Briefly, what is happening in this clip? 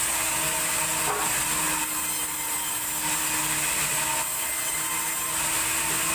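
Large sawmill band saw running steadily with a constant hum, its blade cutting planks of red timber.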